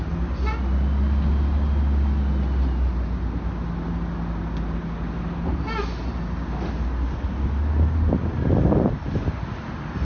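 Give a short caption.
Labrie garbage truck's diesel engine running as it creeps along the lane, with short air-brake hisses a few times.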